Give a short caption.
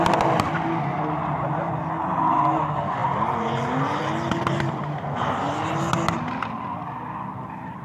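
Drift cars' engines revving hard again and again, pitch sweeping up and dropping back, with tyres skidding and squealing as the cars slide sideways through the corner.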